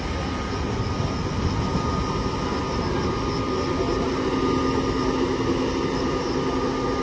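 ÖBB Railjet passenger train hauled by a Taurus electric locomotive rolling through the station: a steady rumble of wheels on track, with a steady electric hum over it that grows stronger about halfway through.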